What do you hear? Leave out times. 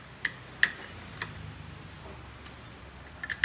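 Metal hand tools and engine parts clicking and clinking as bolts are tightened on a motorcycle engine's side cover: about ten sharp, irregular clicks.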